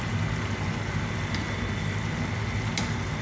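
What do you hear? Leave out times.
Stir-fried vegetables and chicken sizzling in a pan as they are turned with a wooden spatula, over a steady low hum, with a couple of light clicks of the spatula against the pan.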